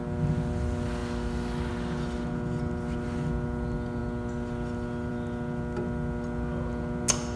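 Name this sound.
mains hum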